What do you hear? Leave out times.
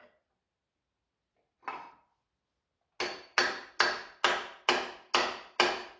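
A hammer pounding on metal. One blow comes first.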